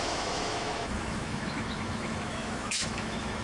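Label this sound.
ambience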